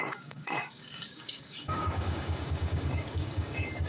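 Metal clinks and knocks as the steel magneto flywheel rotor of a Yamaha Mio J is handled and set down on a concrete floor. About two seconds in, a steady low rhythmic pulsing, like a small engine idling, starts and runs on.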